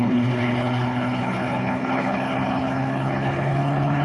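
Outboard motor running at a steady speed, one even engine tone, as the fishing boat pulls away across the water.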